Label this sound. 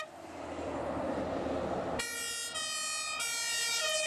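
fire engine siren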